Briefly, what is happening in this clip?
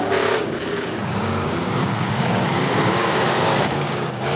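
Demolition derby cars' engines revving hard and rising and falling in pitch, broken by sudden crunching metal collisions between the cars. The sound changes abruptly several times as it jumps between heats.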